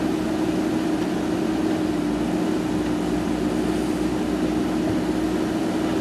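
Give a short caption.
JCB 3DX backhoe loader's diesel engine running steadily, one even hum that holds its pitch.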